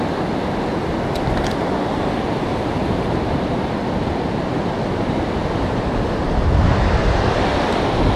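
Surf washing onto a sandy beach with wind buffeting the microphone, in a steady rush that swells louder about six and a half seconds in.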